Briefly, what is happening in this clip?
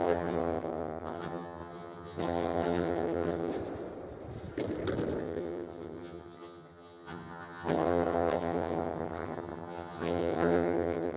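A hurley striking a sliotar again and again against a concrete wall: a run of sharp clacks of ash on leather and ball off wall, irregularly spaced.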